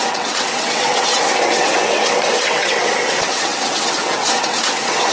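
Rice sizzling in a wok over a high-flame gas wok burner, a steady hiss, with a metal ladle scraping and clanking against the wok every second or so.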